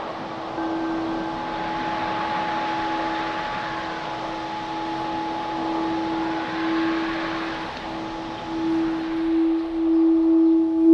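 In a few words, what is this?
singing bowl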